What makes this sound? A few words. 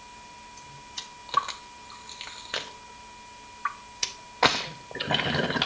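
chair movement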